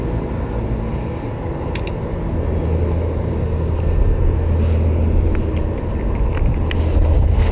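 A low, steady motor hum that starts about two seconds in and grows slowly louder, with a few faint clicks over it.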